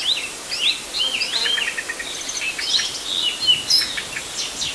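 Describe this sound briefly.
Wild songbirds singing and calling.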